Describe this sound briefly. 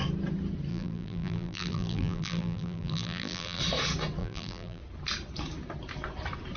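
Wet chewing and lip-smacking of a person eating rice and chicken by hand.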